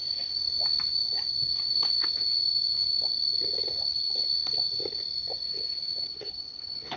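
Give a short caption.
Insects singing as one steady high-pitched tone.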